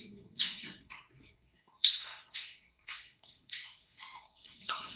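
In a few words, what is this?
chewing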